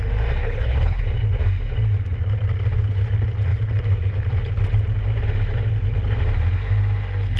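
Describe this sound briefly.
Kawasaki 650SX stand-up jet ski's two-stroke twin-cylinder engine running under way, with a heavy low rumble and water splashing against the hull.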